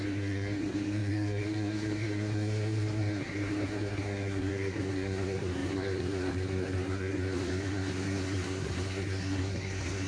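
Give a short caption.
Quad bike (ATV) engine running at a steady speed while riding.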